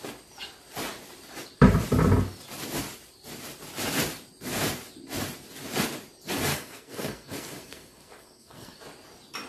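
A woven plastic sack rustling and crinkling as it is lifted and handled, in short bursts about twice a second, with a heavy thump about two seconds in as the full sack comes down.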